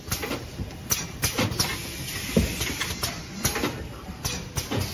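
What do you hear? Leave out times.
Automatic overwrapping machine (BTB-450) running as it wraps boxes of healthcare products: a steady mechanical hiss with frequent, irregular clacks and knocks from its moving parts.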